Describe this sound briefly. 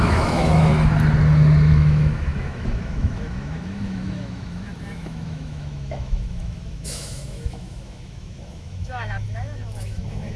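A motor vehicle passing close by.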